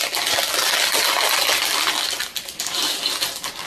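Thin clear plastic packaging bag crinkling and rustling as it is opened and handled, a steady crackle of small clicks while gold chain necklaces are taken out of it.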